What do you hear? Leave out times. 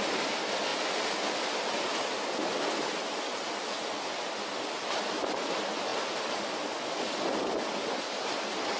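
Storm wind and rough seas breaking against a large ship's bow.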